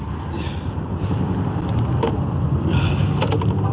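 Steady low rumble of road traffic, with a few light clicks near the middle and later on.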